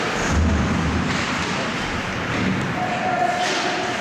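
Ice hockey play in an indoor rink: skates and sticks on the ice, with a low, heavy thud about half a second in, as of a body or puck hitting the boards.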